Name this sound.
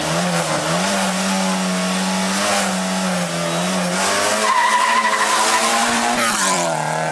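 rally car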